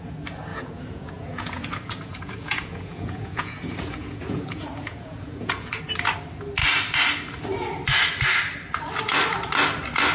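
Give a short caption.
Plastic toy dump truck being handled, giving sharp plastic clicks and clacks: a few scattered ones.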